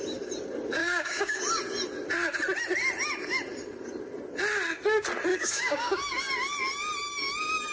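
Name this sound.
laughter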